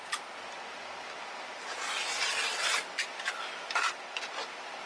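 Rotary cutter slicing through the layers of a quilt block (pieced strips, batting and backing) along an acrylic ruler on a cutting mat: a rasping cut lasting about a second, about one and a half seconds in. Several sharp clicks and knocks follow, the loudest about three and a half seconds in.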